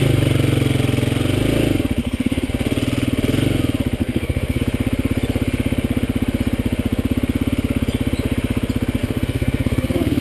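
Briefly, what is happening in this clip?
Kawasaki KLX250SF's single-cylinder four-stroke engine running at steady low revs as the bike rolls down a leaf-covered trail.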